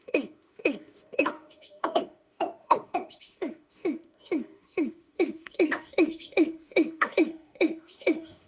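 Male watercock calling: a steady run of short, low notes, each falling in pitch, about two a second.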